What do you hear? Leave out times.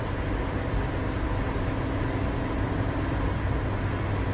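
Steady low rumble of distant town traffic, with a few faint steady hums over it.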